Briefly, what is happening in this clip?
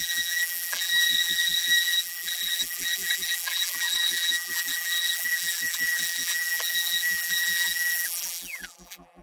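Electric random orbital sander running with a steady high whine as it sands an epoxy-and-wood board.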